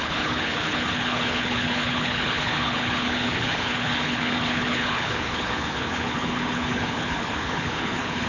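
Steady mechanical drone of a diesel railcar idling at the platform, a constant low hum over an even hiss.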